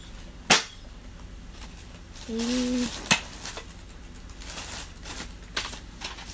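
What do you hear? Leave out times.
Plastic parts of a Samsung canister vacuum cleaner being handled and fitted together: scattered sharp clicks and knocks.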